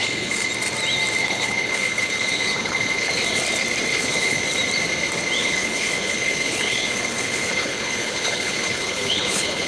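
Forest ambience: a steady, high-pitched insect drone with a few short bird chirps scattered through it.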